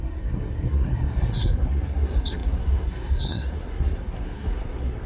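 Wind buffeting the microphone as a low, steady rumble. Over it come three short, high, falling chirps from a small bird, about a second apart, near the middle.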